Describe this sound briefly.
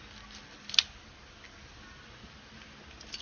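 Small plastic building bricks clicking as they are handled and pressed together.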